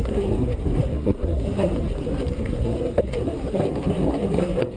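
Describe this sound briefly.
Steady wind rumble buffeting the microphone aboard a sailboat, with a couple of sharp knocks.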